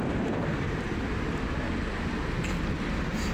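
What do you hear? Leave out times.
A tugboat's engines running steadily, with wind blowing across the microphone on deck.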